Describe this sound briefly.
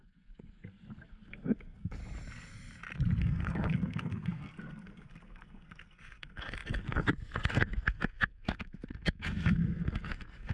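Water gurgling and sloshing around a submerged camera.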